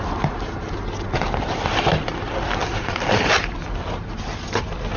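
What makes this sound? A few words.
spray can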